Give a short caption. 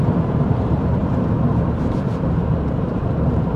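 Cabin sound of a 2013 Ford Focus ST cruising: a steady low drone from its 2.0-litre turbo four-cylinder mixed with tyre rumble over a bumpy road surface.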